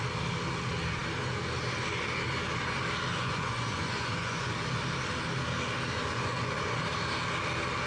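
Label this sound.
jet engines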